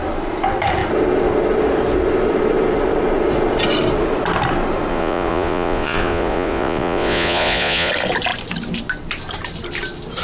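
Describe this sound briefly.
Boiled preserved pork (larou) being washed in a steel basin of water.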